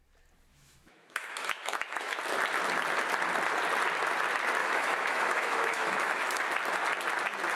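Concert hall audience applause after a brief hush: a few scattered claps about a second in, building within a second or so to full, steady clapping.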